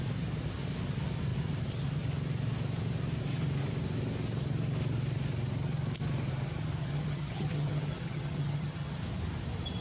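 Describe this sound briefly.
Steady low rumble of outdoor background noise.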